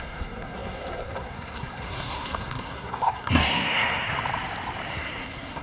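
Water from a kitchen tap running into a drinking glass. It starts suddenly a little past halfway, after a few faint clinks, and the splashing grows gradually quieter toward the end.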